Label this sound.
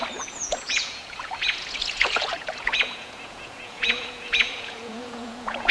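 birds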